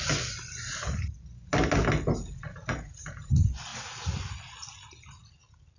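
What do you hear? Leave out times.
Spatula stirring macaroni through a thick, creamy white sauce in a nonstick pan: irregular wet squelching and slapping.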